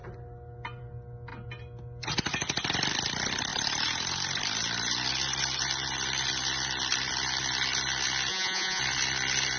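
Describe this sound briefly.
Bosch 18V Chameleon Flexiclick drill/driver with its SDS-plus rotary hammer attachment, hammer-drilling into concrete. It runs in two long stretches.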